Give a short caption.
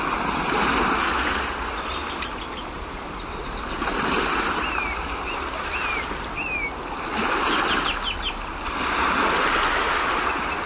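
Outdoor nature ambience.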